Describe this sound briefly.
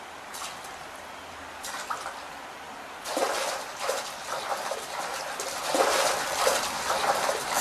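Fast-flowing river water rushing and rippling past close by.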